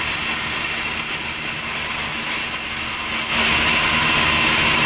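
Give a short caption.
Large vertical band saw in a sawmill ripping a log lengthwise.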